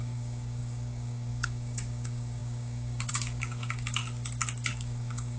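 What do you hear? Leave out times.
Computer keyboard typing: a few scattered keystrokes.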